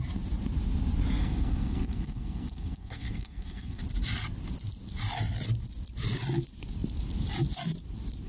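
Paper-covered 3-inch firework shell being lowered into a cardboard mortar tube: a run of short, irregular scrapes and knocks of paper and cardboard rubbing inside the tube, with handling rustle.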